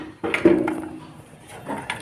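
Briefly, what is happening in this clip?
Hands working a SATA cable into a motherboard's SATA port inside a desktop PC case: a run of irregular clicks, knocks and scraping of plastic and metal parts.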